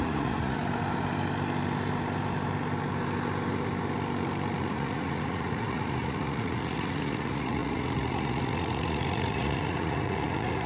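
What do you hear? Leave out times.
Massey Ferguson 1035 DI tractor's three-cylinder diesel engine running steadily as it works a flooded paddy field on cage wheels.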